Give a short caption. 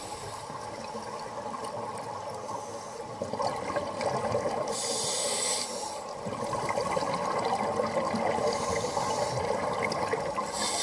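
Scuba diver breathing through a regulator underwater.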